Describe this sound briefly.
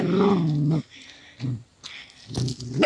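A puppy barking.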